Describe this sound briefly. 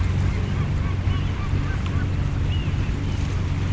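A steady, faint low drone of a distant engine, with short chirping bird calls scattered through it.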